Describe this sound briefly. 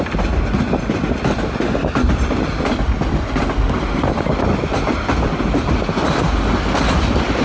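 Passenger train running at speed, heard from inside a coach: a steady rumble and rattle with the clickety-clack of wheels over rail joints.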